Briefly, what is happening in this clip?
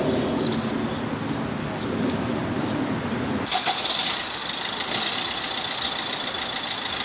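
Outdoor background sound.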